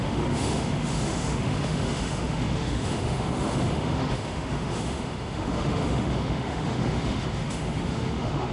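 Freight train's covered box wagons rolling past at speed: a steady heavy rumble of steel wheels on rail, with brief high-pitched wheel squeals now and then.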